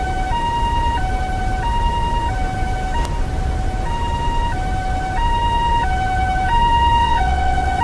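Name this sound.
ambulance siren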